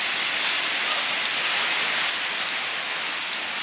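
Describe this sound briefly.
Heavy rain pouring down steadily, a dense even hiss of drops on muddy ground, with three very brief gaps where the sound cuts out.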